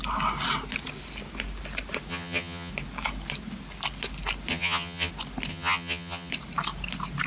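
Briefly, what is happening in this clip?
A person chewing a mouthful of cooked rice close to the microphone: faint, irregular wet clicks of the mouth and teeth throughout.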